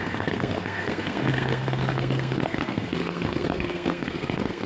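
Heavy rain falling steadily, a dense patter of drops on the ground and tents.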